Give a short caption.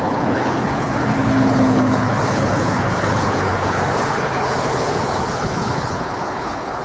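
Swiss Bombardier CSeries airliner on short final passing close overhead: the whine of its Pratt & Whitney geared turbofans falls in pitch as it goes by, over a loud, steady jet roar that carries on afterwards.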